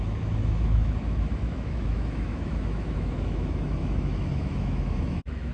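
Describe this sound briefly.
Street traffic on wet roads: the hiss and engine rumble of passing cars and buses, changing abruptly a few times.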